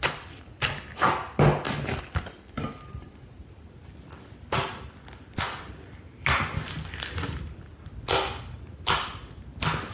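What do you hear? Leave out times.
Hands kneading and pressing glossy white slime mixed with foam beads, giving sharp crackling pops and clicks.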